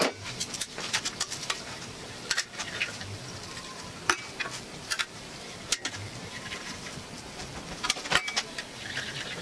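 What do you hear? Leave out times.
Scattered metal clinks and taps: small bolts being taken off an engine block's valley cover and dropped into a steel magnetic parts tray.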